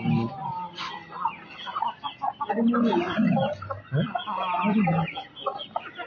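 A flock of chickens clucking and chirping, many birds calling over one another, with a single sharp click near the end.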